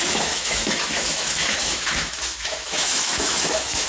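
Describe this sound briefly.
Thin plastic carrier bag rustling and crinkling as it is carried and rummaged through by hand, in a run of short irregular crackles.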